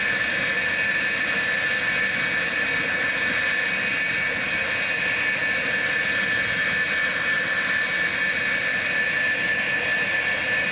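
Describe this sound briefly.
F-4F Phantom II's General Electric J79 turbojets idling on the ground after a cartridge start: a loud, steady high whine over a rushing hiss.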